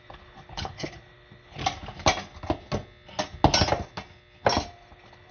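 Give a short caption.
Hand-cranked rotary food mill being turned over a metal bowl: the blade scrapes and clicks against the perforated disc in irregular strokes as tomatoes are pressed through.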